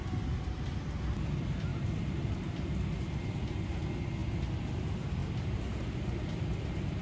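Jet airliner cabin noise: a steady deep engine rumble heard from inside the cabin. Near the end an edit brings in a louder, deeper rumble as the plane climbs out after takeoff.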